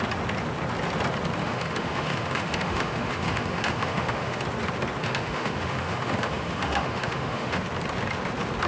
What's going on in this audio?
Soundscapes > Indoors
Interior Rain
Rain hits the skylight in my bedroom. There are two textures: first, the microphone is pointed toward the window, then toward the wall, which produces a muffled sound. * No background noise. * No reverb nor echo. * Clean sound, close range. Recorded with Iphone or Thomann micro t.bone SC 420.